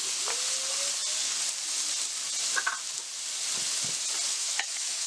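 Chopped ridge gourd and onion frying in hot oil, a steady sizzle, with a few faint clicks.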